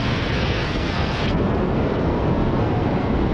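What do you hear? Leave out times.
Attack helicopter in flight, heard from a camera mounted on the outside of the fuselage: a loud, steady roar of rushing wind mixed with rotor and engine noise.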